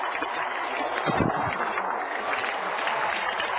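Large stadium crowd cheering and clapping, with one thump about a second in.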